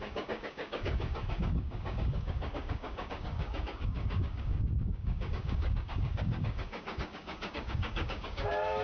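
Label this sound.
steam locomotive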